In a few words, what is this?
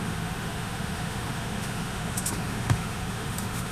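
watch handling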